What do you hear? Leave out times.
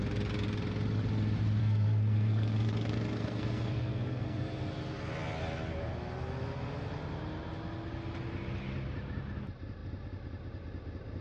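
A convoy of motorcycles riding past one after another, each engine rising and falling in pitch as it goes by, over a steady low engine hum.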